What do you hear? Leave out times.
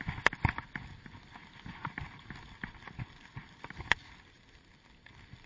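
Bicycle rolling along a snow-covered trail: a steady low rumble of tyres and wind on the microphone, with frequent sharp clicks and rattles as the bike jolts over bumps.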